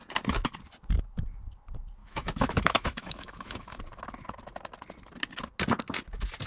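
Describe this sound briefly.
Irregular clicks, knocks and thunks of hands working on a Henry vacuum's plastic top housing: a T15 Torx driver undoing the screws that hold it together and the plastic shell being handled apart.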